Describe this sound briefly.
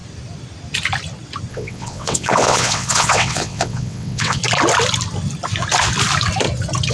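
A hooked fish splashing and thrashing at the water's surface, in irregular splashes and drips.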